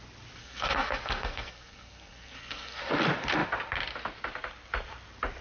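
Footsteps and a door being opened as two people leave a room: scattered knocks and clicks in two clusters, about half a second in and again near the middle, with a couple of single clicks near the end.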